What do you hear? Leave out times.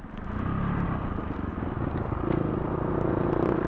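Dirt bike engine running under load on an ice track.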